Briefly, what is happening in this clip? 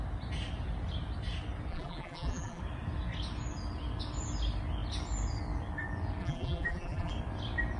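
Many small birds chirping and calling in quick, overlapping short notes over a low steady rumble.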